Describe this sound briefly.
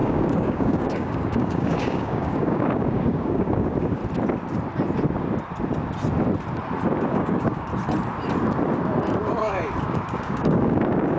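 A Welsh cob's hooves clip-clopping on gravel as he is led up to a horsebox.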